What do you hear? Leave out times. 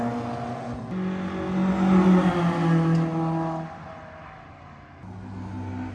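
Small race cars passing on a circuit at speed, their engines revving high.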